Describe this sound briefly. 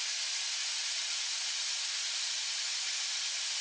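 Compressed air hissing steadily out of an open air blow gun on a 140-litre compressor tank, starting abruptly a moment in.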